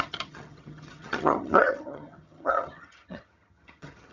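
A dog barking several times in quick succession, starting about a second in, after a few light clicks at the start.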